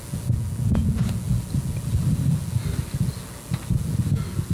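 Handling noise on a microphone: irregular low thumps and rubbing, with a few sharper knocks, about a second in and again near the end.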